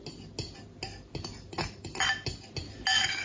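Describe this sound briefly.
Metal utensil scraping and clinking against a glass bowl: a run of light, quick clicks.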